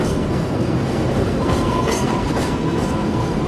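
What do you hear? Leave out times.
R188 subway train running at speed, heard from inside the car: a loud, steady rumble of wheels on rail with scattered clicks from rail joints.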